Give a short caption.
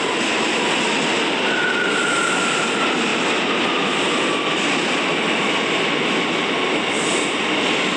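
New York City subway A train pulling into the station and slowing to a stop: a loud, steady rumble of steel wheels on the rails.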